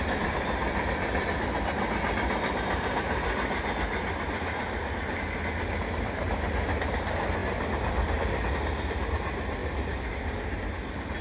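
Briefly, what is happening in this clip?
Long mixed freight train's cars (covered hoppers, centerbeam flatcars, a tank car) rolling past at speed: a steady, loud noise of steel wheels running on the rails.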